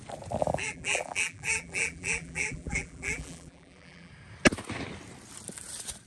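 A run of about ten mallard-style quacks, three or four a second, each quieter than the last, in the falling pattern of a hen mallard's greeting call. About four and a half seconds in comes a single sharp crack.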